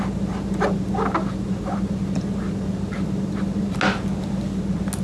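Oil-based Sharpie paint marker rubbing faintly across glossy paper as a swatch is coloured in, then a sharp click about four seconds in and a few lighter clacks near the end as the marker is capped and set down.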